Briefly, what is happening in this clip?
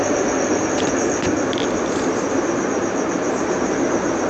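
A steady, high, finely pulsing trill like a cricket's, running on unbroken, with a few sharp clicks or taps scattered through it.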